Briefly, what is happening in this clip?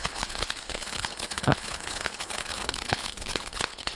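Liuhua LH1-1-5 ground fountain firework burning: a continuous loud hiss of spraying sparks, full of sharp crackling pops.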